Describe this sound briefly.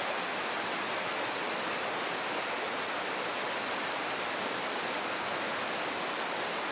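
Waterfall and stream water cascading over boulders, a steady, unbroken rush of water.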